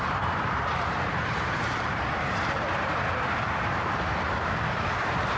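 Steady outdoor background noise: a low wind rumble on the microphone with distant, indistinct voices.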